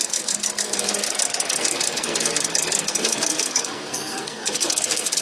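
Rapid, even mechanical rattle from a machine, many clicks a second, breaking off briefly a little after four seconds in.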